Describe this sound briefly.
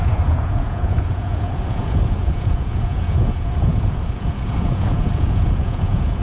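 Wind buffeting the microphone of a camera on a moving bicycle, a steady low rumble of wind and tyre-on-road noise.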